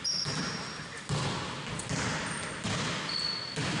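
Basketball being dribbled on a hardwood gym floor, a steady thump about every three-quarters of a second, with a few short, high sneaker squeaks on the floor.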